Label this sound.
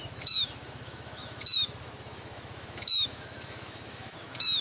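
munia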